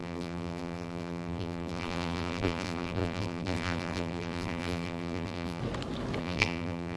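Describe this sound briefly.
Sauce-coated crawfish and crab shells being cracked and peeled by hand, with wet squishing and crinkling of the plastic boil bag, in scattered clusters of small clicks and crackles.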